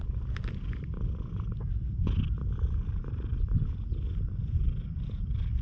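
Tabby cat purring steadily while being stroked, with a few soft rustles and clicks of the hand on its fur.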